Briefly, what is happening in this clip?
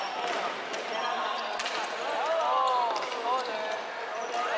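Indoor floorball play on a wooden gym floor: sneakers squeaking, the plastic ball and sticks clicking, and players shouting, all echoing in the hall.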